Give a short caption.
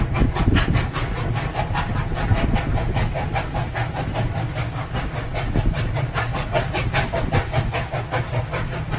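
A passenger train's carriages and trailing diesel locomotive rolling past, the wheels clicking and rattling over the rail joints in a quick, regular pattern. Strong wind rumbles on the microphone throughout.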